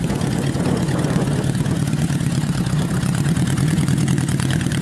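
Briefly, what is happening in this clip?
Custom Honda CB750's four-cylinder engine idling steadily.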